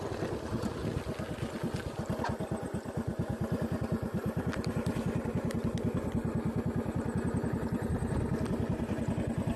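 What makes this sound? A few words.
motorcycle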